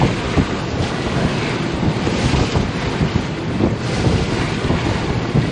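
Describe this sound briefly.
Wind buffeting the microphone in uneven gusts aboard a motor yacht underway, over the rush of water along the hull.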